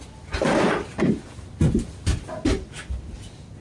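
Dogs giving short barks among knocks at feeding time, a run of loud sudden sounds about half a second apart, the loudest about a second in.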